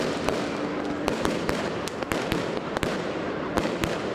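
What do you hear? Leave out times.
Aerial fireworks bursting overhead.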